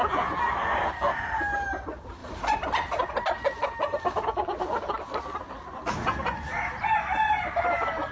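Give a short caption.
Kelso gamefowl roosters crowing and clucking over and over, with a few sharp knocks in between.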